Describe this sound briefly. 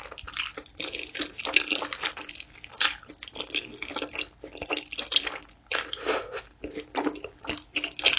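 Close-miked wet chewing of spicy braised beef feet: sticky, chewy gelatinous meat worked in the mouth with a steady run of small wet clicks and lip smacks.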